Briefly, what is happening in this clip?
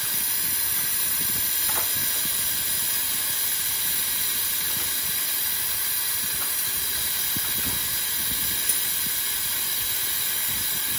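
Refrigerant gas hissing steadily as it is vented from a 4-ton ducted air conditioner to release the system's pressure.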